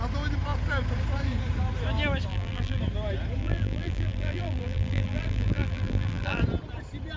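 Several people talking over a steady low rumble, which drops away sharply about six and a half seconds in.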